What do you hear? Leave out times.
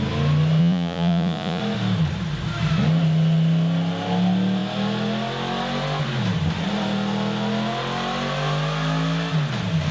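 Yamaha MT-10's crossplane inline-four on its stock exhaust, running under load on a chassis dyno with the rear wheel spinning. Its pitch climbs and drops in steps several times as it is revved.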